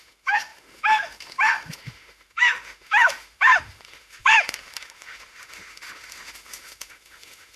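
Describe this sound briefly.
Podenco hunting dogs yelping.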